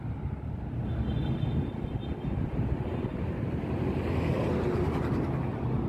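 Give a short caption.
City street traffic: a minibus and other motor vehicles driving along the road.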